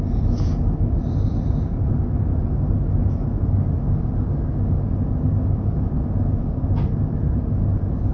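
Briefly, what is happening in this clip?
Steady low rumble of running machinery, with a few faint clicks of metal pump parts being handled.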